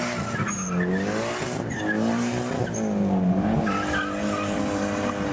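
A vehicle engine revved hard during a burnout over the hiss and squeal of spinning tyres. Its pitch rises and falls a few times, then is held steady and high for the last couple of seconds.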